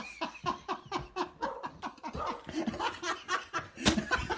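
Hearty laughter in quick repeated bursts, about three or four a second, with a sharp knock about three and a half seconds in.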